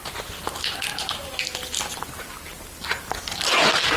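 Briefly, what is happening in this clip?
Wooden cutouts being handled and set into a wooden jig: scattered light knocks and clicks of wood on wood.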